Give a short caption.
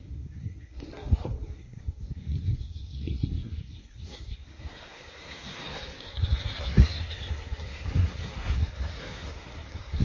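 Wind buffeting the microphone as a fluctuating low rumble.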